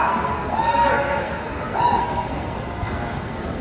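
People shouting long, high-pitched cheers in a gym. One drawn-out yell ends just after the start, then two more follow about a second apart.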